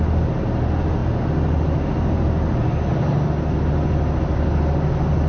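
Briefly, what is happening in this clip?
Diesel engine of a Khlong Saen Saeb canal boat running at steady cruising power, heard from on board: a loud, even, deep rumble.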